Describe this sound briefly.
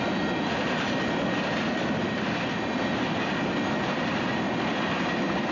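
Union Pacific grain train's covered hopper cars rolling through a grade crossing, with the crossing bells ringing steadily over the rolling noise.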